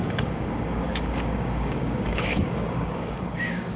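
Hotel room key-card door lock: a few sharp clicks as the card goes in and the lock releases, then a longer rattle of the handle and latch as the door is opened, over a steady low hum.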